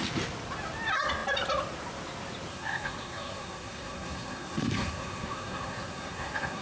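Gould's wild turkey toms gobbling, with three loud gobbles (at the start, about half a second in, and about four and a half seconds in) and fainter calls between them.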